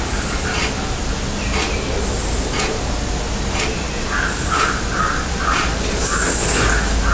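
Crow cawing, a quick run of six or seven harsh calls in the second half, with short high chirps recurring every two seconds or so. No mixer motor stands out.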